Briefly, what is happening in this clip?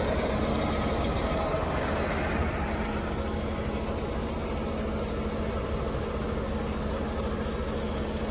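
Ford bucket truck's engine idling steadily.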